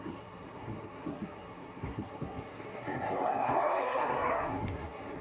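Passenger coaches of an Indian Railways express running through a station without stopping: the wheels clack over the rail joints in a rapid, uneven stream of clicks over a steady rumble. About halfway through there is a louder rushing swell.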